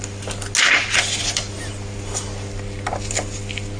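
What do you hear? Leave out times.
Plastic liner film being handled and peeled off a phone's adhesive gasket: scattered crinkling, tearing rustles, the loudest one late on, over a steady low electrical hum.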